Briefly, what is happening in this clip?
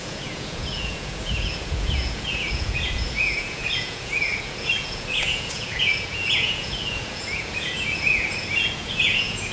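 Outdoor yard ambience: small birds chattering in quick runs of short chirps that come and go in several bouts, over a faint steady high insect drone.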